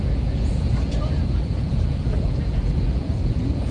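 Steady low drone of an airliner cabin's air-conditioning and ventilation while the plane is parked at the gate, with faint voices in the background.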